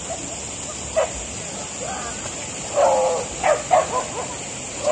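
A dog whining and yipping in short high cries, sparse at first, then several loud ones in quick succession in the second half: a dog balking at being led into the creek water.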